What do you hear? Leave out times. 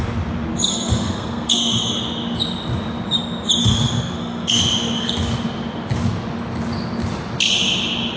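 Basketball dribbling on a hardwood gym floor, with repeated thuds of the ball and frequent short high-pitched squeaks of sneakers as the players cut and shuffle. A steady low hum runs underneath.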